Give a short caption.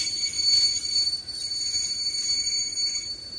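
Locomotive-hauled passenger train with a 303E electric locomotive pulling into a platform: a heavy rumble as the locomotive and coaches roll past.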